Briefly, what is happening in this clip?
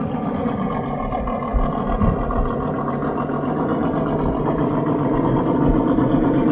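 1:10-scale RC crawler's electric motor and gear drive whining, the pitch rising and falling with the throttle as it crawls over rocks.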